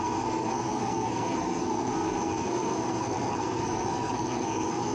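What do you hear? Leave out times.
CK6432 CNC lathe running, its chuck spinning a bar against the turret tool.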